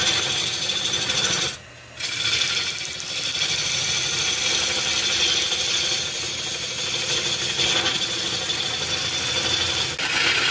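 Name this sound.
wood lathe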